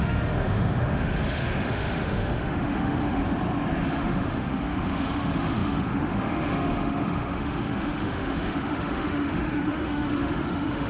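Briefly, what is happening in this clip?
Boeing 737 jet engines spooling up to takeoff thrust.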